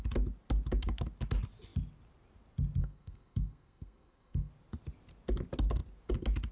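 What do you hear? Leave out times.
Typing on a computer keyboard as folder names are entered.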